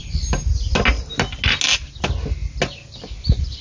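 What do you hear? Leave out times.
Parts of a cordless garden tiller clicking and knocking together as they are handled and fitted during assembly. The clatters are irregular.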